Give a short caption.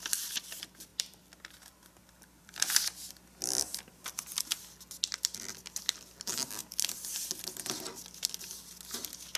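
A sheet of kami origami paper rustling and crinkling as it is folded in half by hand and the fold is pressed and smoothed flat. It comes in irregular spells of rustling.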